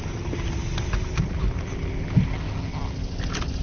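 Bass boat on the water: a low steady rumble of wind and water, with the faint hum of the bow-mounted electric trolling motor easing off about halfway, and a few light clicks.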